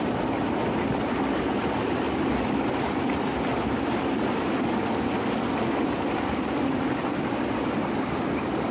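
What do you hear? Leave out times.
Rocky mountain stream rushing over boulders in small rapids: a steady wash of flowing water.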